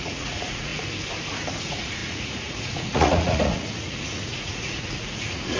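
Chilli spice paste simmering in a pan with a soft, steady sizzle as coconut milk is added. A short, louder scrape about two and a half seconds in and again near the end, when a spoon starts stirring the coconut milk into the sauce.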